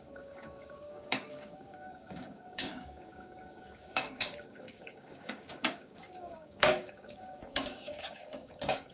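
A metal ladle clinking and scraping against a steel cooking pot while potato and soybean curry is stirred, in irregular sharp clinks.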